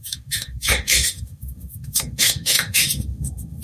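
Tarot cards being handled: a faint, irregular string of short, crisp card snaps and slides, about three a second.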